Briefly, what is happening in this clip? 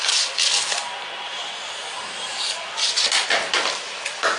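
Pencil scratching and paper rustling on a paper sewing pattern.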